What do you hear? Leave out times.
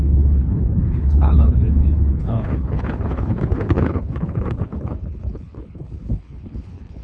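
Road noise inside a car moving at highway speed, a steady low rumble.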